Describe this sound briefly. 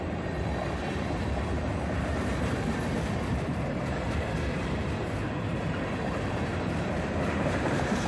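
Freight cars of a passing train rolling by at speed, a loud steady noise of steel wheels on rails.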